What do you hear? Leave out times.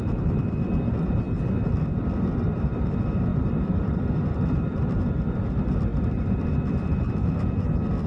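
Airbus A320's jet engines at takeoff thrust as the airliner accelerates down the runway on its takeoff roll, heard from inside the cabin.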